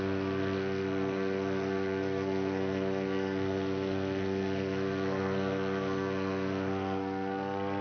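Paramotor engine and propeller running steadily at cruise throttle, a constant drone heard in flight. A higher hiss rides over it and cuts off near the end.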